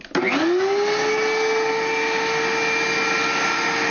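DeWALT DW735 thickness planer switched on and running empty: its 15-amp motor, cutterhead and chip-ejection fan spin up with a quickly rising whine that settles within about a second into a steady whine. The fan is blowing air hard out of the dust port with no collector running.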